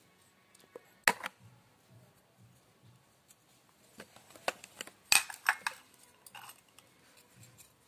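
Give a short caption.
A white ceramic cup, saucer and spoon being handled out of plastic-wrapped packaging: rustling of the packaging and scattered sharp ceramic clinks.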